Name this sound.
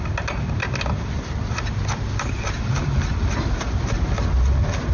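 bolt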